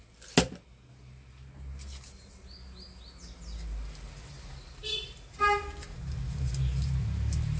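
Passing street traffic: a vehicle's low engine rumble that grows louder in the second half, with two short horn toots about five seconds in. One sharp click sounds near the start.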